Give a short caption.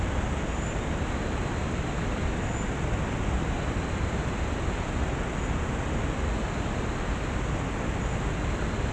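Steady hiss with a low rumble from a trail camera's microphone.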